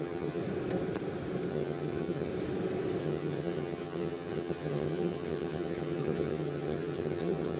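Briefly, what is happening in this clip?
Tower 4.3-litre air fryer running: a steady fan hum with a constant mid-pitched tone.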